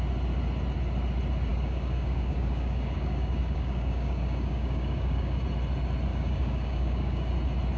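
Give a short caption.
Siemens Charger SC-44 diesel-electric locomotive standing at a platform with its engine idling: a steady low hum with engine tones.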